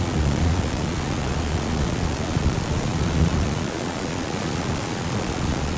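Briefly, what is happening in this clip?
Large waterfall swollen with flood water, rushing over rock ledges as a steady hiss of white water with no let-up.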